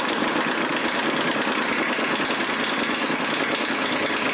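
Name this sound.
impact wrench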